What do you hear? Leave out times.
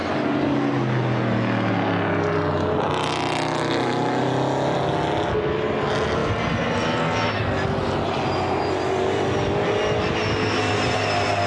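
V8 racing engines of BMW M3 race cars at full race pace, several engine notes overlapping and rising and falling in pitch as the cars accelerate, change gear and brake.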